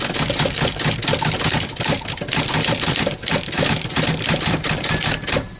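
Typewriter keys clacking in quick, irregular strikes, several a second, with a thin high ringing tone near the end.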